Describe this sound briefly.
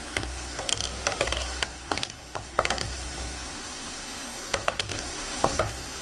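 Hands handling a frozen sea urchin and a spool of bait-binding thread while wrapping the thread around it.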